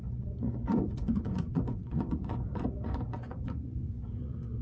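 Small irregular clicks and taps of a screwdriver and metal hardware being handled on a hollow-body archtop guitar, with a louder knock about a second in. The clicks stop a little before the end. A steady low hum runs underneath.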